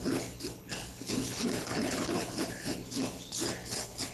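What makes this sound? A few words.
sieve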